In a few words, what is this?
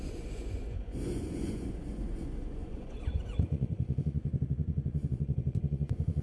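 motorcycle engine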